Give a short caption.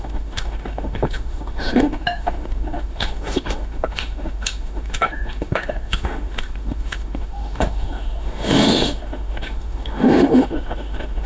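Close-miked eating sounds: a person chewing saucy noodles and food.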